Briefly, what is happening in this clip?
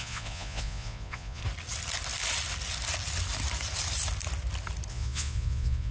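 Onion stalks, dry leaves and grass rustling and crackling as onions are handled and pulled from sandy soil by hand.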